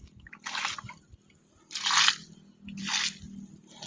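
Three crunching footsteps on dry leaf litter and crumbly soil, about a second apart.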